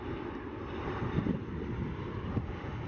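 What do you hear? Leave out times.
Jet engines of a Boeing 737 airliner at approach power as it passes low on final with its landing gear down.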